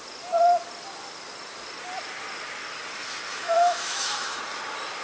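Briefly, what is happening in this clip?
Ryukyu scops owl calling.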